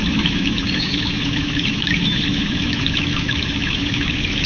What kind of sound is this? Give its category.
Soundscapes > Nature